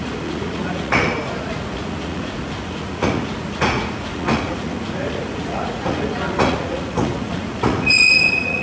Different sounds in the wood workshop. You hear the ventilation, someone chiselling at a block of wood, a bandsaw, a nail gun, and voices.
Recorded on ZOOM H1
Nice, France, 4 November 2014